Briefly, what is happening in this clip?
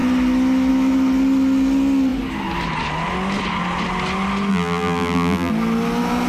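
Toyota AE86 Corolla drift car's engine held high in the revs, rising and falling with the throttle, over the squeal of tyres sliding sideways.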